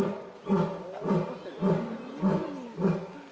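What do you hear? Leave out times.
Male Asiatic lion roaring.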